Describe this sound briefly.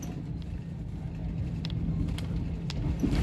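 Inside a Pakistan Railways passenger coach: a steady low rumble with a constant hum, broken by a few sharp knocks and clanks.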